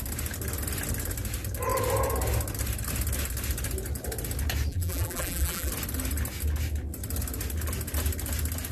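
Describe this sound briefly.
Mountain bike's rear freehub ratcheting in fast, even clicks as the pedal is turned backward by hand, running the chain over the cassette; the clicking stops and starts a few times.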